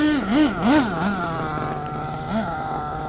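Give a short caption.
A radio-controlled monster truck's motor runs steadily while the truck stands still.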